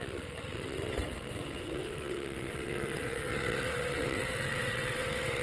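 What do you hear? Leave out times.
Small scooter engine running at low speed with a steady throb, riding slowly and pulling up to a stop.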